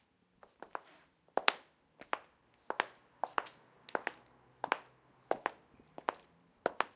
High Heels walking OWI
simply shoes walking